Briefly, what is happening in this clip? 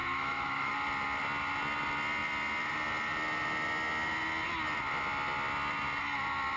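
Kawasaki Z750's inline-four engine at track speed with heavy wind and road rush.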